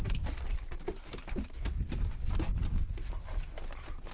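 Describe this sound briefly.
Irregular footsteps and knocks of walking across a wooden floor and out into snow, over a low rumble.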